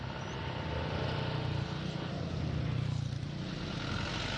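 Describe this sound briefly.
Road vehicles, cars and motorcycles, passing close by one after another, each swelling and fading, over a steady low engine rumble.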